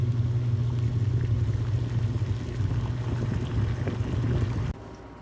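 Water at a rolling boil in a stainless steel pot on an electric cooktop: a steady low rumbling hum with bubbling crackle. It cuts off suddenly about four and a half seconds in.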